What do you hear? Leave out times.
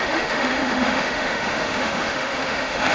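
Countertop blender running, pureeing hot celery and potato soup.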